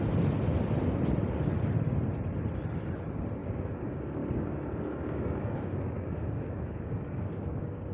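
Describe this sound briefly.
Motorcycle on the move.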